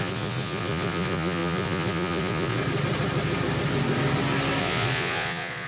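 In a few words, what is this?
motor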